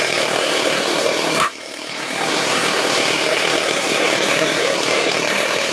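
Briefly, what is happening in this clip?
Woodland Mills portable band sawmill driven by a Kohler gasoline engine, running while the band blade saws through a log cant.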